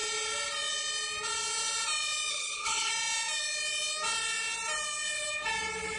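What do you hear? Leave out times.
Several fire engines' two-tone sirens sound together, each alternating between a high and a low note at its own pitch and out of step with the others: a convoy on an emergency run.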